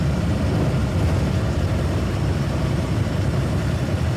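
Tourist bus's diesel engine and road rumble heard from inside the cabin while it drives: a loud, steady low rumble.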